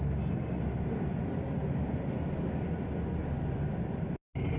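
Steady engine and road rumble inside a moving bus. The sound cuts out for a split second near the end.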